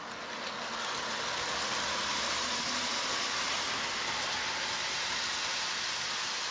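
Lionel model train running along its track, a steady rolling rumble that grows a little louder about half a second in.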